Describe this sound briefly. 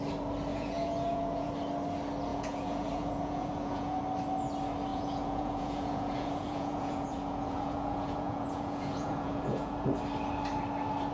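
Singapore MRT electric train running, heard inside the carriage.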